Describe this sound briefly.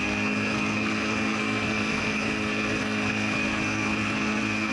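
2005 Honda CBR1000RR Fireblade's inline-four engine running while the bike is ridden, with steady wind rush.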